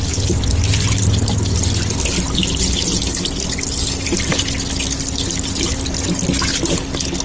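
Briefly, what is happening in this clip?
Tap water running into a washbasin and splashing over a smartphone held under the stream, with irregular spatters and drips.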